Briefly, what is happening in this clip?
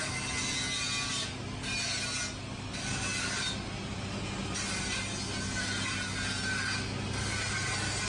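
Repeated rubbing and scraping as a flat tool is stroked over a sticker being pressed onto a painted metal brake caliper.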